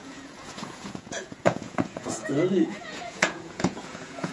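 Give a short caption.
Adults talking quietly while a baby and a toddler babble and squeal now and then.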